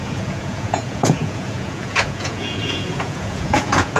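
Sharp metal clicks and knocks as a pipe vise is set and tightened around a motorcycle front fork tube, the loudest about a second in and a few more near the end.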